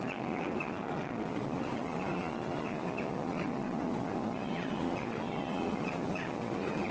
Schlosspark Herten, Lieferantenzufahrt zur LWL-Klinik - Vogelgezwitscher im Schlosspark Herten
Birds chirping on a mild February evening in the park of Herten, Germany. Recorded with my iPhone 5.
Herten, Germany